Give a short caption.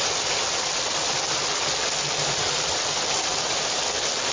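Steady rain hissing, an even wash of noise.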